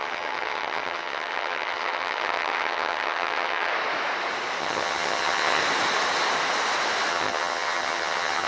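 Steady rushing of sea waves washing against the rocky shore, swelling slightly about halfway through.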